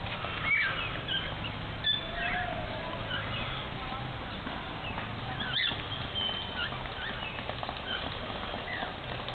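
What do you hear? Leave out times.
Birds chirping now and then, short single calls scattered through a quiet garden background.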